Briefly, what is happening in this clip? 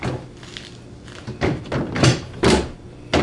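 Plastic freezer drawer bin being set down onto its metal slide glides: a series of light knocks and clacks, plastic bumping on plastic and metal.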